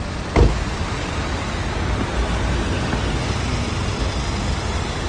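Road traffic at a busy city intersection: cars idling and driving past close by, a steady low rumble. One sharp knock about half a second in stands out above it.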